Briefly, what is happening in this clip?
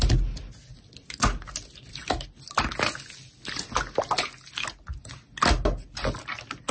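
Toy slime being squished, stretched and poked.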